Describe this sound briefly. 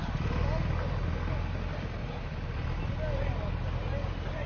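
Backhoe loader's diesel engine running steadily with a low rumble as the machine carries and tips a bucket of gravel, with people talking over it.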